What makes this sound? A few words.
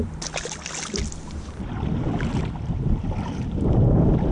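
kayak paddling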